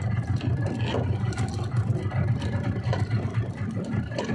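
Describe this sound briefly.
Outboard motor running steadily, a low hum.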